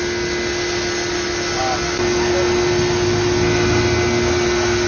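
Pressure washer spraying a jet of water into the front of a car to flush dirt out of its air-conditioning condenser and radiator, the washer's motor humming steadily under the hiss of the spray.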